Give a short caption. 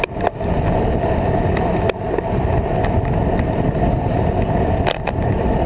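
Steady rolling rumble of a bicycle on a bridge's wooden plank deck.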